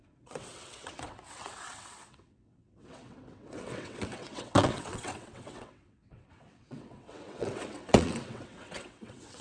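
Groceries being unpacked: cardboard boxes and plastic clamshell containers handled and set down on a kitchen counter, with irregular rustling and two sharp knocks, about four and a half seconds in and seven and a half seconds in.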